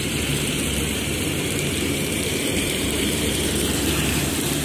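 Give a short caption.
Garden watering spray hissing and pattering steadily as it falls on potted plants and the paving around them.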